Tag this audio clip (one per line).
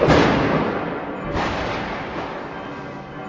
ambiance
ambience
ambient
atmo
atmos
atmosphere
background
background-sound
bells
church
field-recording
fireworks
midnight
new-years-eve
outdoor
outdoors
people
ringing
soundscape